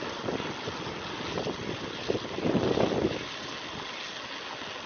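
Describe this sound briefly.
Riding noise from a road bike on a city street: steady wind and road noise on the microphone.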